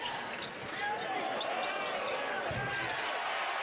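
Live college basketball game sound in an arena: steady crowd noise with sneakers squeaking on the hardwood court and a ball thudding about two-thirds of the way through. The crowd grows a little louder about a second in.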